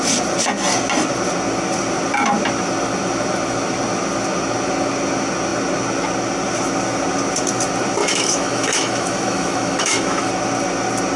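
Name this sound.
knife chopping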